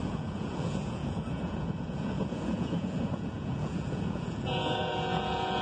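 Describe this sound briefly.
Empty freight flat cars rolling past on the rails, a steady noise of wheels and cars throughout.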